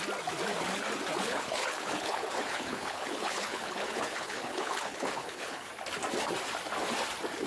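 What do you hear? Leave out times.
Shallow floodwater rushing and splashing: a steady hiss of moving water with many short splashing ticks.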